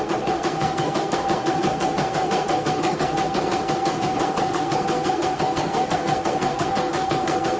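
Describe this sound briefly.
CNY portable computerized embroidery machine stitching a design: rapid, even needle strokes over a steady motor hum. It is running smoothly on a test stitch after being repaired from a total jam.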